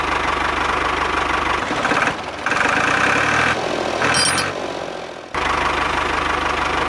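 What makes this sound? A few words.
tractor engine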